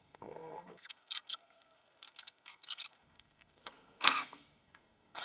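A cordless drill/driver whirs briefly while bolts are being taken out, followed by a run of light metallic clicks and clinks from the bolts and spanner. A sharp clank comes about four seconds in, and the drill whirs again near the end with a rising tone.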